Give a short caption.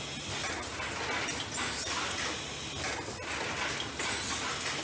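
Katahisa Auto Prestar automatic cup filling and sealing machine running in production: a steady mechanical clatter of clicks and clanks.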